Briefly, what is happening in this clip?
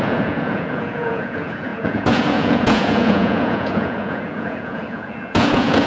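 Aerial fireworks shells bursting overhead: about a dozen sharp bangs at uneven intervals, each trailing off in a rolling echo, over steady crackling.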